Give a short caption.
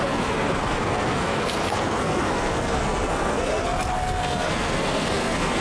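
Steady rush of wind buffeting the microphone over water sloshing and splashing as a young puppy wades and paddles through shallow water.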